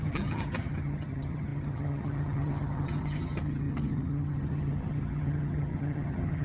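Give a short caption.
Small metal pieces clinking and rattling as they are handled, in many short irregular clicks over a steady low rumble, with faint voices in the background.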